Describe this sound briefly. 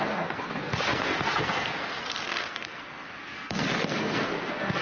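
Aerial firework shells bursting in a display.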